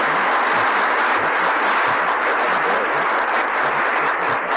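Studio audience applauding and laughing, a steady crowd noise through the whole stretch.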